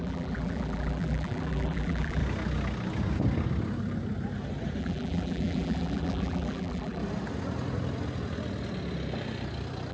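An engine idling steadily, with one sharp knock about three seconds in.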